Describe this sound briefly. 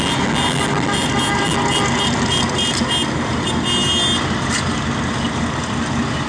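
Light-decorated trucks and a pickup driving past at parade pace, engines running steadily over road noise.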